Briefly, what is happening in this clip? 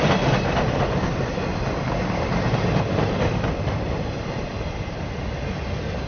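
A freight train of empty Railbox boxcars rolling past: a steady rumble with the clickety-clack of wheels running over rail joints.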